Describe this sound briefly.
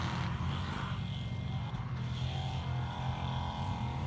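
Engines running on a sand dune: a steady low engine drone.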